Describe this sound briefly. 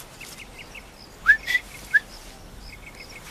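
Short high-pitched animal calls.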